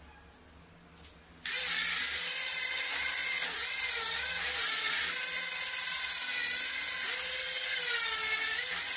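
Eachine E015 toy drone's small electric motors and propellers whining at high pitch as they drive it in boat mode. The whine starts suddenly about one and a half seconds in, and its pitch rises and falls as the throttle changes.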